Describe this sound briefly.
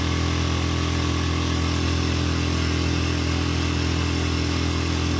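Mercury 3.5 hp four-stroke outboard running steadily under way, its pitch holding level throughout.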